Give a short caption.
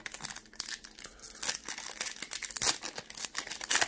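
Foil Pokémon card booster pack being torn open and crinkled by hand.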